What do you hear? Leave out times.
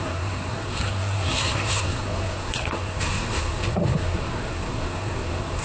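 Paper handling at a desk: a notepad and a sheet of kraft paper board shift and rustle, with a few light taps and ticks as a pen traces around the pad's edge.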